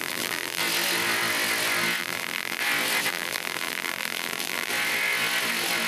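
Corded electric sander running steadily against the steel side panel of a 1978 Volkswagen Bus, stripping old primer and paint down toward bare metal.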